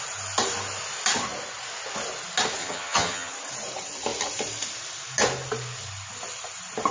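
A long steel spoon stirring beef pieces and masala in a stainless steel pressure cooker, knocking against the pot about seven times at irregular intervals over a steady sizzle of the meat cooking.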